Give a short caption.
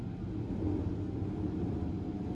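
Passenger train running along the track, heard from inside the carriage.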